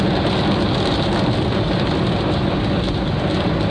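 Steady cabin noise of a Volkswagen Gol driving on a wet highway in the rain: the engine running and the tyres on the wet road, with an even low rumble throughout.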